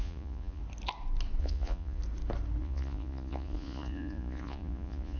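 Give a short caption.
Alaskan Malamute chewing and biting into crusty bread close to the microphone.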